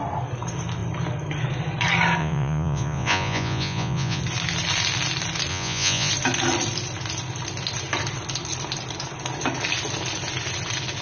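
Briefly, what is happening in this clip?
Besan-battered boiled eggs deep-frying in mustard oil in a pan: a steady crackling sizzle of the bubbling oil, with a few light clicks scattered through it.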